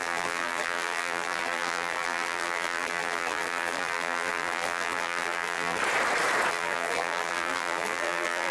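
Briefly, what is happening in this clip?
Large crowd applauding steadily, a long unbroken round of clapping.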